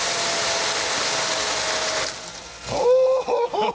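Kennametal 5720 3-inch shell mill on a 100 HP five-axis machining centre face-milling aluminum at 1000 inches per minute with through-spindle coolant: a loud, steady cutting noise with a faint high tone running through it, which breaks off about two seconds in. Men's excited shouts and exclamations follow.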